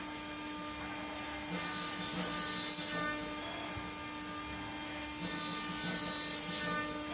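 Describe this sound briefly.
CNC router spindle cutting MDF with a small bit: a steady whine.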